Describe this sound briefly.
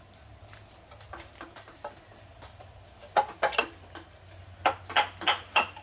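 Mallet striking a wood-carving chisel as it cuts into solid wood.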